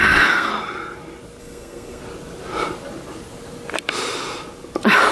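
A person breathes out heavily for about a second, and near the end there is a short, sharp breath, with a faint click between the two.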